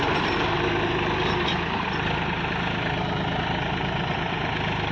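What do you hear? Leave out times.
Powertrac Euro 50 diesel tractor engine running steadily under load while pulling a disc harrow through the soil.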